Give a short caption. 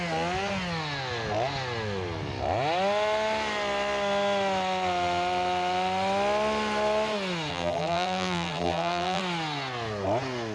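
Two-stroke chainsaw running at high revs while cutting into a log, its engine pitch dipping again and again as the chain bites into the wood and climbing back between cuts.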